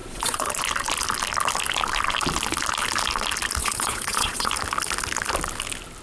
Pouring a cup of coffee
pour, Kaffe, drinks, liquid, water, cup, fill, coffee, tea, beverage, drink, Hot, glass, pouring, kitchen